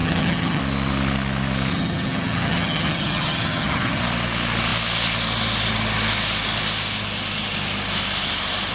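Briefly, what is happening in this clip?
Westland Wasp helicopter's Nimbus turboshaft winding down on the ground, its high turbine whine falling steadily in pitch as the rotor slows.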